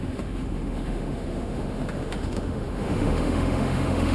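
A sailboat's auxiliary engine running steadily, with a sharp knock near the start. About three seconds in the engine note grows louder.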